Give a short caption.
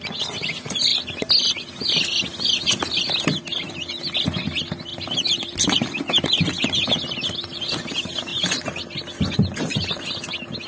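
A brood of baby chicks (Brahma, Lohmann Brown and broiler) peeping continuously in a dense, high-pitched chorus.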